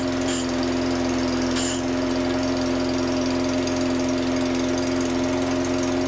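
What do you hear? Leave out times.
Small four-stroke petrol lawnmower engine running at a steady speed.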